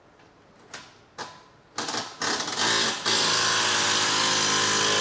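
Two sharp knocks, then uneven bursts of noise, then a machine runs steadily with a hum and a loud hiss before cutting off abruptly.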